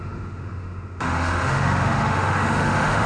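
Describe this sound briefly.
Caterpillar wheel tractor-scraper's diesel engine running hard as the machine drives close past.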